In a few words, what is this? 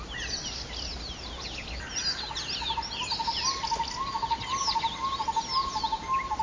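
birds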